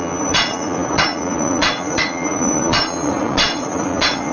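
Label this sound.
power hammer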